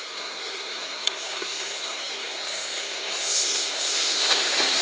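JR Freight EF66 electric locomotive approaching at the head of a freight train, the running noise of its wheels on the rails growing steadily louder, with a high hiss strengthening over the last two seconds and a single sharp click about a second in.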